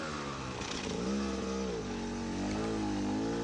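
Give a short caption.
Gas Gas EC200 two-stroke dirt bike engine revving up and down continually under changing throttle on a trail ride.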